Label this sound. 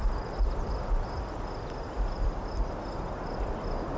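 crickets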